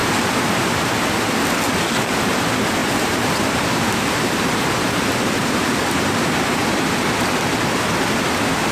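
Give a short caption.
Steady rush of creek water spilling over a small waterfall.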